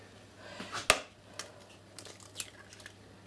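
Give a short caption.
An egg being cracked open for the meat mixture.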